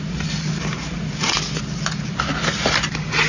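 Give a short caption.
Smartphone packaging being handled: a paper document sleeve and a plastic phone case lifted out of a cardboard box insert, with rustling and several sharp taps and clicks.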